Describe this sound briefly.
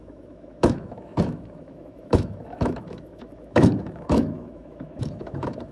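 Moving vehicle.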